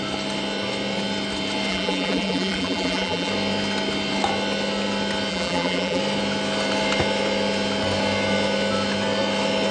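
Bosch stand mixer running at a steady speed, its motor giving an even hum as the wire whisk beats cake batter in the plastic bowl.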